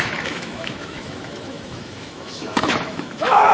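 Low hubbub of a tennis stadium crowd, settling after applause. About two and a half seconds in comes a single sharp knock, a tennis ball bounced on the clay before the serve, followed by a brief voice.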